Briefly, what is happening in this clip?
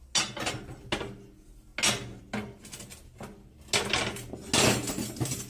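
Steel vehicle leaf springs clanking against each other as they are lifted and shifted in a pile: a series of sharp metal clanks, some with a brief ringing tail.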